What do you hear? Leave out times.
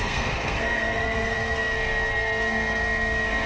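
Nissan Sentra race car's four-cylinder engine heard from inside the cockpit under hard acceleration. The note climbs in pitch.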